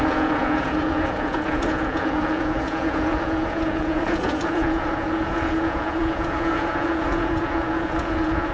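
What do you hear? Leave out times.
A vehicle being ridden at a steady cruising speed: a constant hum with overtones over steady wind and road rumble.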